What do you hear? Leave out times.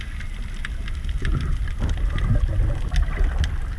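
Muffled underwater noise heard through a camera's waterproof housing: a steady low rumble of water moving past it.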